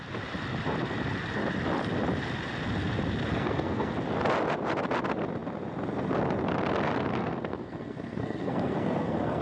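Strong wind buffeting the microphone of a camera on a moving bicycle, gusting up and down, with a short spell of crackles about four and a half seconds in.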